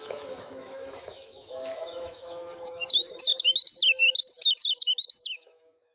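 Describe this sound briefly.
White-eye (pleci) giving sharp, steeply falling 'ciak' chirps and a fast warbling run, the call used to stir a white-eye of the opposite sex into breeding excitement.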